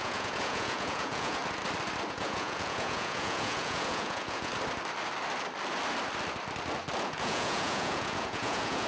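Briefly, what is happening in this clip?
Long strings of red firecrackers (pagara) going off in an unbroken, rapid rattle of bangs.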